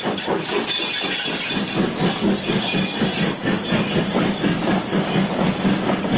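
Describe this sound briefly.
LMS 4F 0-6-0 steam locomotive working hard under load, its exhaust chuffing in a quick, even beat.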